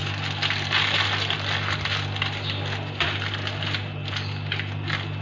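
Aluminium foil crinkling and rustling as hands roll and press a foil-wrapped log, with a few sharper crackles. A steady low hum runs underneath.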